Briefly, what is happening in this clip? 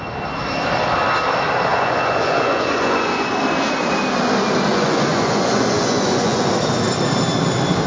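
Large jet aircraft passing by under engine power.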